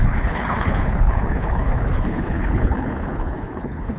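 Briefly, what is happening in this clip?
A car passing on the road.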